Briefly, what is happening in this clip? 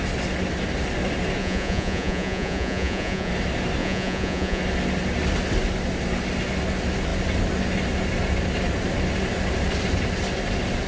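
Scania L94UB Wright Solar single-decker bus under way, heard from inside the saloon: a steady engine drone over low road and body rumble.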